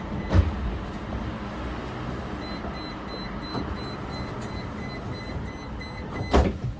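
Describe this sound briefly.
Inside a standing tram: a steady hum of the vehicle and passing traffic.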